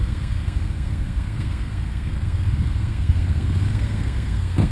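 Honda Pioneer 1000-5 side-by-side engines idling at the start line as a steady low hum, with one sharp knock near the end.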